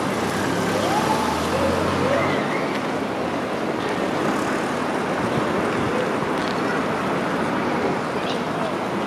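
Steady road traffic noise in a town street, with no single loud event.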